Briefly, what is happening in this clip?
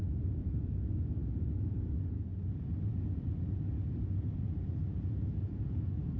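Boeing 787-10 cabin noise in the climb just after takeoff.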